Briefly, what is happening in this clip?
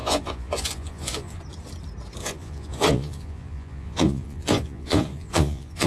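Claw hammer knocking at the rusted steel sill of a Talbot Express campervan, breaking into rotten metal.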